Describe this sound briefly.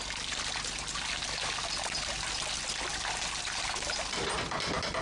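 Water trickling and pouring through a water-driven pendulum clock, with scattered irregular clicks.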